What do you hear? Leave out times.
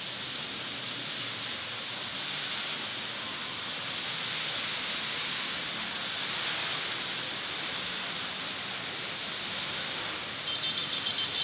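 Steady hiss of rain and of traffic driving on a wet city road.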